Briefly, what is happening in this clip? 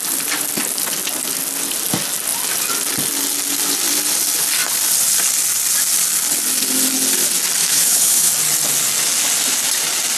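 Food frying on a flat steel street-stall griddle: a steady sizzle.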